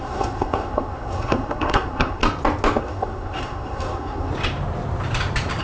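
Irregular light clicks and clatter of hand tools and small screws against the motorcycle's plastic airbox as its screws are fastened. A quick run of sharper clicks comes a little past the middle.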